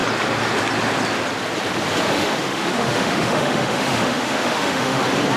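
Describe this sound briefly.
Steady wash of sea surf with wind on the microphone.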